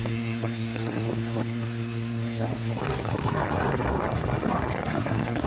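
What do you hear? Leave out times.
Multirotor drone's propellers humming steadily.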